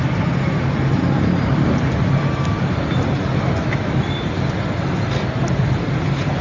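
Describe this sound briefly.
Street noise: steady road traffic with voices in the background.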